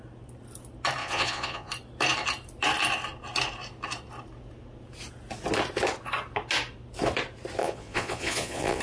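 Loose costume jewelry clinking and jingling as it is rummaged through and pulled from a pile: an irregular run of light clicks starting about a second in.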